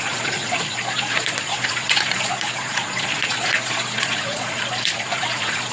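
Stiff glossy pinwheel sheets being bent and pinned together by hand: a light rustle broken by several sharp crackling clicks, the loudest about four and a half seconds in.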